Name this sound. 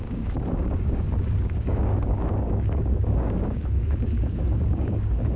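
wind noise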